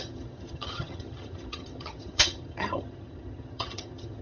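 A few faint, sharp clicks and taps of plastic hula hoop tube sections being handled and knocked together, the loudest about two and a half seconds in.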